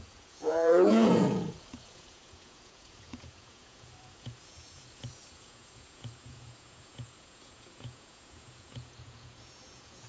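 Amur tiger giving one loud, drawn-out moaning call about half a second in, the call of a tiger separated from its sibling. Faint soft ticks follow about once a second.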